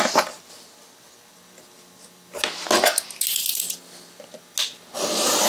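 A craft knife cutting through a card file folder along a steel ruler on a cutting mat: a few clicks and knocks of the ruler and blade, then a quick run of scratchy ticks as the blade draws through the card, and a rustle of card near the end.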